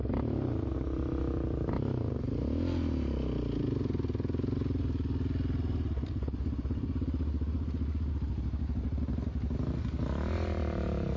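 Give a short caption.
ATV engine being ridden on a trail, its revs rising and falling again and again as the throttle is worked, with an occasional knock or rattle from the machine over rough ground.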